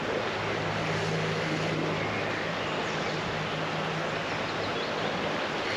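Steady outdoor background noise: an even hiss with a faint low hum and a few faint bird chirps.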